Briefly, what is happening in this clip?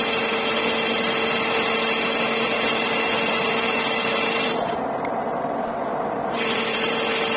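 Metal lathe turning a large bronze ring: the tool cutting with a steady hiss over the whine of the machine's gears as short chips fly off.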